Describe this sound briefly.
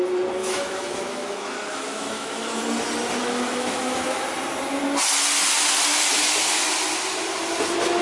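JR 205 series electric train pulling out of a station: the whine of its DC traction motors and gears rises steadily in pitch as it accelerates.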